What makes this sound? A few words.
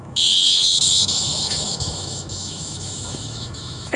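cicada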